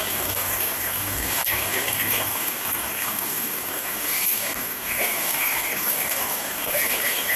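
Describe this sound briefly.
Stream water flowing steadily, with a couple of faint clicks.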